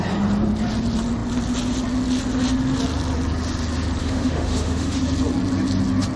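Clear plastic food-service gloves crinkling as gloved hands rub and squeeze together, over a steady low machine hum.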